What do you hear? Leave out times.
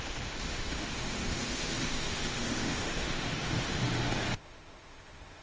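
HO scale model train, a Rivarossi-based steam locomotive pulling freight cars, running along the track close by: a steady rolling clatter of wheels on rail with a low rumble.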